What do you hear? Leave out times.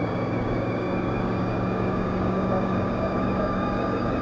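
SIN R1 GT4 race car's V8 heard from inside the cockpit, its revs slowly falling as the car slows.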